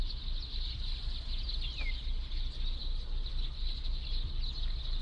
Small village, Birds singing, Crowing sound, Dogs barking, A group of elderly tourists